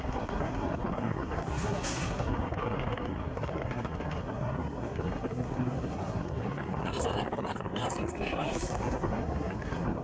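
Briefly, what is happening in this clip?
A car driving through a narrow rock tunnel: steady engine and tyre noise throughout.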